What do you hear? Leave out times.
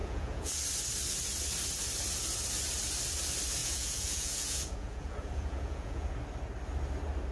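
Gravity-feed paint spray gun hissing as the trigger is held on two long passes along a truck door.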